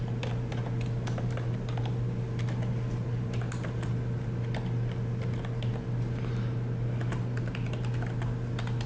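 Typing on a computer keyboard: quick, irregular key clicks, with a steady low hum underneath.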